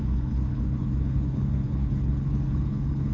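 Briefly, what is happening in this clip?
1985 Toyota Land Cruiser engine heard from inside the cab while driving: it accelerates.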